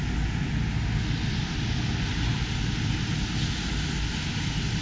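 Steady city street traffic noise: a low rumble of engines and an even hiss of tyres on a wet road.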